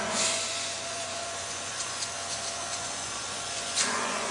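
Wertheim 7 Series canister vacuum cleaner running steadily with a constant whine while its nozzle is drawn over a fabric sofa. There are two brief, louder hissing surges of air, about half a second in and near the end.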